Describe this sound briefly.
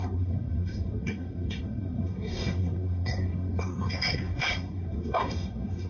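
Metal spoons and chopsticks clinking and scraping against ceramic bowls and plates while eating. Scattered light clicks with a few sharper, louder clinks, over a steady low hum.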